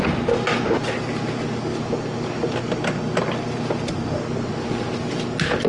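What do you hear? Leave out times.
Zip ties being snipped and a loose plastic engine splash shield being pulled free.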